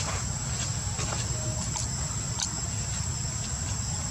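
Outdoor ambience: a steady high-pitched insect drone over a low rumble, with a few sharp clicks, the loudest a little under two and a half seconds in.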